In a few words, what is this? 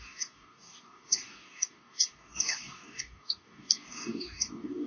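clicks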